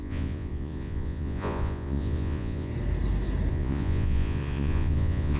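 Marker pen scratching and squeaking across a whiteboard as words are written, over a low steady room hum.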